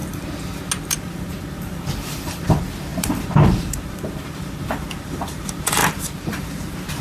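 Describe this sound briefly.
Small plastic parts of an SC fast fiber-optic connector clicking and tapping as they are pulled apart by hand and put down on a wooden desk: scattered sharp clicks.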